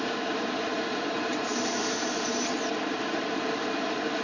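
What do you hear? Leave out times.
SawStop 1.75 hp cabinet table saw running with a steady hum while its 10-inch carbide blade cuts a hardwood cutting board of walnut, maple and cherry in several passes.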